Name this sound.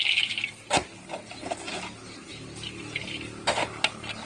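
mattock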